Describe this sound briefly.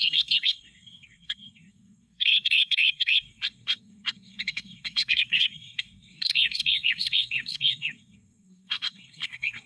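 Sooty-headed bulbul calling excitedly.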